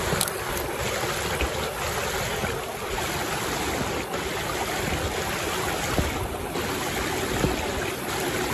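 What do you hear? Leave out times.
Steady rushing of running water, with a few faint ticks.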